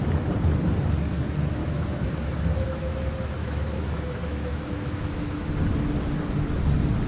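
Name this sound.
thunderstorm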